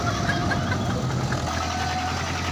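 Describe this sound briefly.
A group of men shouting and calling out to each other as they push a road roller by hand, over the steady low drone of an engine running.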